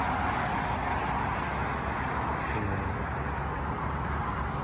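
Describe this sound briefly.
A car driving: steady road and tyre noise with a low rumble underneath.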